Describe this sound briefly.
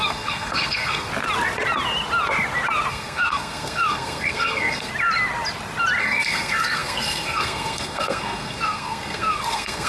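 A flock of birds calling continuously, many short chirping and honking notes overlapping, with a few sharp clicks in between.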